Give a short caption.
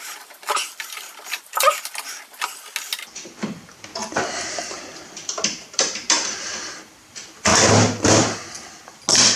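A small screwdriver levering a hex-width core memory board out of a DEC PDP-11/05 card cage: scraping and clicking of metal on the board and its backplane connectors.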